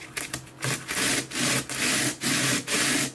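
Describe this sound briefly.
A carbon fibre swinging arm rubbed by hand across a flat sheet of coarse sandpaper to flatten its face.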